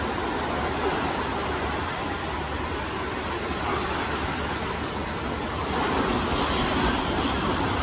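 Steady rushing noise of surf on the beach and wind on the microphone, getting a little louder about six and a half seconds in.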